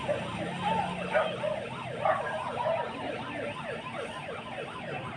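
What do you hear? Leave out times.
Emergency vehicle siren sounding in quick repeated up-and-down sweeps over busy street noise, with a low engine hum underneath.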